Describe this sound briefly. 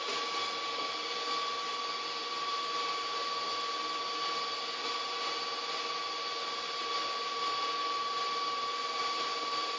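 KitchenAid 6-quart bowl-lift stand mixer running steadily at low speed, whipping egg whites: an even motor hum with a steady whine.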